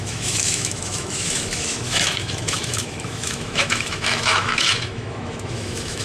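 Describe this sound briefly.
Loose steel nails being scraped up off a concrete floor by hand, clinking and rattling against the floor and each other in irregular clicks.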